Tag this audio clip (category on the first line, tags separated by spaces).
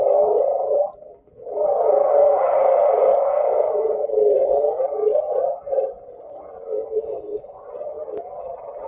Soundscapes > Other
alien feedback ambient